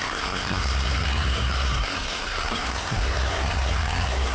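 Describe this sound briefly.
Philips Beard Trimmer Series 1000 (BT1000) cordless electric trimmer running continuously, cutting short beard stubble on the chin and jaw.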